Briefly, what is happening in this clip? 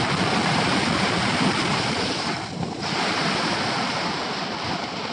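Wind rushing over the microphone on a moving Honda Pan-European ST1100 motorcycle: a steady, loud hiss with no clear pitch.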